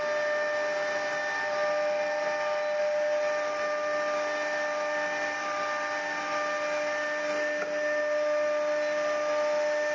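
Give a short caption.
Spindle of a CC-MS1325AC automatic-tool-change CNC router running at a steady speed without cutting: a steady high whine of several held pitches over a hiss.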